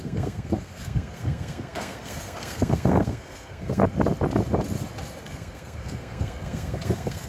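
Empty container flat wagons of a freight train rolling past, rumbling, with their wheels clacking in quick clusters as the bogies go by.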